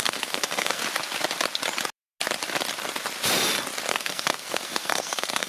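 Steady rain, a dense patter of raindrops on surfaces, with a brief louder hiss a little past the middle. The sound drops out for a split second about a third of the way in.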